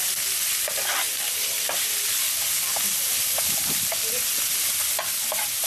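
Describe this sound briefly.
Minced aromatics and chili paste sizzling in oil in a wok, stirred with a steel spatula that scrapes and clicks against the pan at irregular intervals over a steady hiss.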